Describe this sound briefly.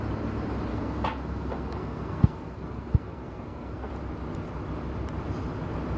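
Heavy diesel engines running steadily at idle.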